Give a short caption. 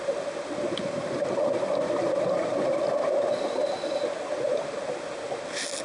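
Scuba diver's regulator heard underwater.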